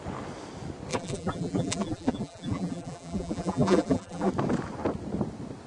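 Wind gusting against the camera microphone, uneven and buffeting, with scattered irregular clicks and rustles from the camera being handled as it pans.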